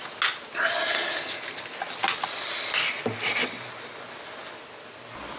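Handling noise from a Henry pump-action .22 rifle being picked up off crumpled packing paper: a light click, then a few seconds of rubbing with small knocks.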